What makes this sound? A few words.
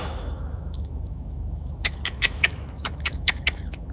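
fox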